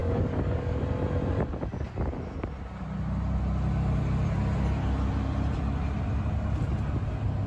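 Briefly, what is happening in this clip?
Bajaj RE three-wheeler's engine running as it drives at speed, heard from inside the open cab with wind and road noise.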